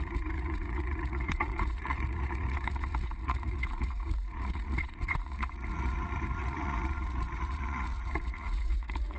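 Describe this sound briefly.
Steady low rumble with a wavering motor-like drone: outdoor ride noise picked up by a GoPro on a mountain bike being ridden.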